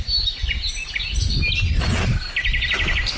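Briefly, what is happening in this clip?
Wild birds singing and chirping in woodland.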